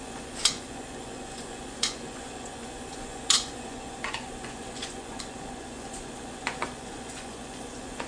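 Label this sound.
tongs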